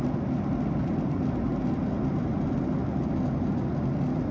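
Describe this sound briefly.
Steady cabin noise of a Boeing 737-800 in flight, heard inside the cabin: an even, deep rush of airflow and drone from its CFM56-7B engines.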